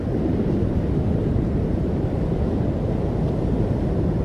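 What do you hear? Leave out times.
Sea surf washing in on a rocky shore in slow swells, with wind buffeting the microphone.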